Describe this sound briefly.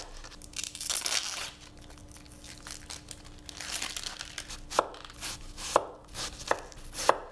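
Chef's knife chopping green onions and slicing an onion on a wooden cutting board.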